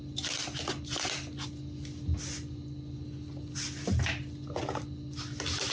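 Hands fitting strips of sanding belt into the plastic parts of a 3D-printed filament winder: scattered clicks, taps and rustles, with the loudest knock about three and a half seconds in.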